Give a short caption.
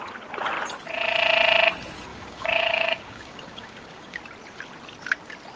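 Male canyon tree frogs croaking in their breeding pool.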